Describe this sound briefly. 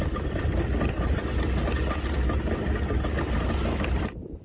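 A small fishing boat's engine running steadily under way, with wind and water rushing past.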